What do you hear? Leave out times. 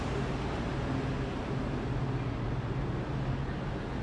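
Steady hum of a Metro light-rail train standing at the platform, over road traffic noise.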